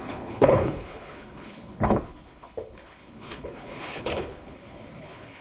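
Rough-sawn wooden barn door being slid back and forth by hand on its sliding rail hardware: a rolling rumble with three heavier wooden knocks, the loudest about half a second in, and a few lighter bumps between.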